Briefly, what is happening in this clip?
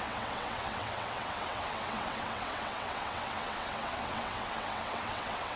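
Steady outdoor ambience of a wooded shrine ground: an even hiss with an insect chirping in short repeated pulses throughout, and a few brief high bird chirps.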